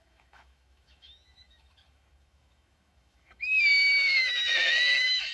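Horse whinnying once: a loud, high call held for about two seconds, sinking slightly in pitch, starting about three and a half seconds in.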